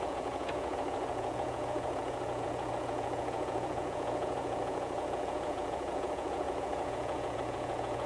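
White 1735 sewing machine running steadily, stitching a straight seam along a zipper with the zipper foot.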